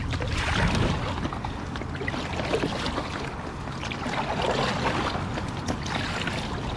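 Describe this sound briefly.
Double-bladed kayak paddle dipping and pulling through the water in steady alternating strokes, each stroke a splash and swish. Wind rumbles on the microphone underneath.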